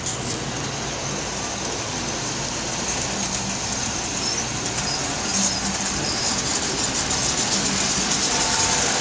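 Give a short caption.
Electric standard-gauge tinplate toy trains running on three-rail metal track.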